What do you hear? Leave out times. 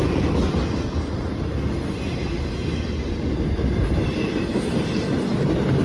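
Freight train of tank cars and flatcars passing close by: a steady rumble and clatter of steel wheels on the rails, rising and falling in waves as the cars roll past.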